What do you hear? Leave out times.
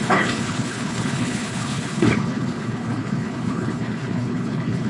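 Bottle gourd frying in a wok on a gas stove.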